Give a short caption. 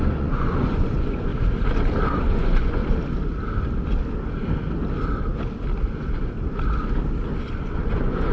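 Wind buffeting and water rushing against a camera riding low on a stand-up paddleboard at sea.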